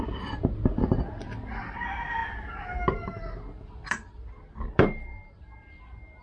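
A rooster crows once, a rising and falling call about two seconds in. Around it, the steel parts of a Honda PCX torque drive clink as the inner collar is worked out of the driven pulley, and the loudest clink, about five seconds in, leaves a thin metallic ring for about two seconds.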